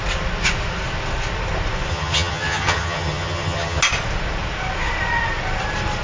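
Light clicks and taps from hands working a raw tuna fillet on a cutting board while its bones are picked out, with one sharper knock about three and a half seconds in, over a low steady hum.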